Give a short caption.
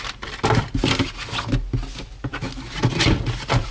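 Kit packaging being handled in a cardboard box: a plastic bag of small parts and paper sheets rustling, with several sharp knocks of parts against the box.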